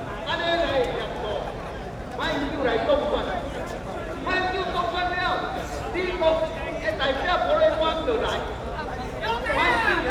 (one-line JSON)
{"title": "Taipei, Taiwan - Protests", "date": "2012-03-08 11:15:00", "description": "Protests, Rode NT4+Zoom H4n", "latitude": "25.04", "longitude": "121.52", "altitude": "11", "timezone": "Asia/Taipei"}